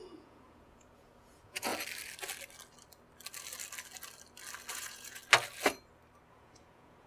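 Small clear plastic bag of installation hardware crinkling and rustling as it is handled, in three stretches, with two sharp clicks near the end.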